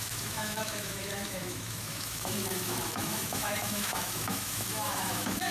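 Chopped onion and garlic sizzling in olive oil in a nonstick pan, stirred with a slotted wooden spoon that scrapes and knocks lightly against the pan several times.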